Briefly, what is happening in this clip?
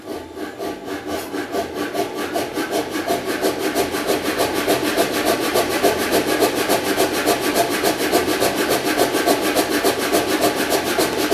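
Self-contained pneumatic power hammer starting up.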